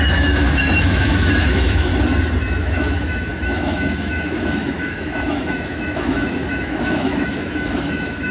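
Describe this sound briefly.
Amtrak Cascades passenger train approaching and passing over a grade crossing.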